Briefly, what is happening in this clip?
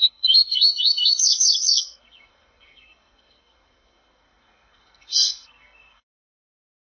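Double-collared seedeater (coleiro) singing.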